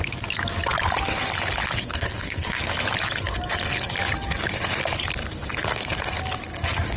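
A red dirt block dunked and lifted in a basin of muddy water, close-miked at the basin's rim: water sloshing and pouring off the block in dribbles, with a steady run of small crackles and splashes as soaked pieces break away and drop into the water.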